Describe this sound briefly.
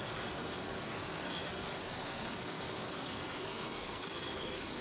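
D80 combine harvester running under load while harvesting soybeans, heard from the cab: a loud, steady mechanical drone of engine, reel and threshing.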